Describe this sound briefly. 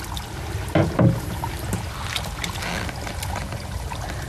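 Hands splashing and sloshing in shallow muddy water while grabbing small fish, as scattered short splashes and squelches over a low steady background, with a few sharper knocks.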